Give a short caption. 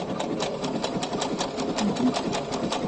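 Sewing machine stitching steadily at speed, sewing a decorative stitch pattern, with a regular rhythm of needle clicks over the motor's running hum.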